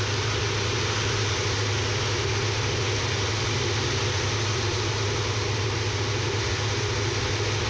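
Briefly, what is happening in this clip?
Air Tractor 402B's PT6A turboprop engine and propeller running steadily in flight, heard from inside the cockpit: a loud, unchanging low hum over a wide rushing noise.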